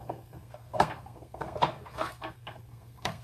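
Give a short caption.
Irregular light clicks and knocks of small craft tools and materials being handled on a work table.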